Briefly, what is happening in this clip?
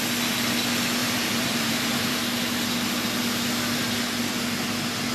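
HO scale model train running on the layout: a steady electric motor hum with a constant whir.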